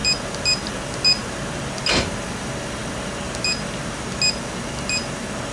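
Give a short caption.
Touchscreen of a Sharp multifunction printer giving a short high beep at each key tap on its on-screen keyboard, about eight beeps at an uneven typing pace.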